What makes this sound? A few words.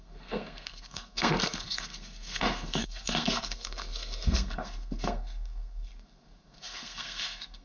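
spray can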